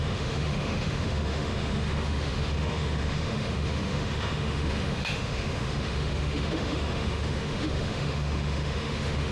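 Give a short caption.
Steady low mechanical hum that holds unchanged throughout.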